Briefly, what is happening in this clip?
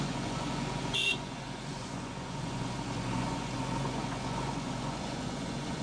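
JCB 3DX backhoe loader's diesel engine running steadily.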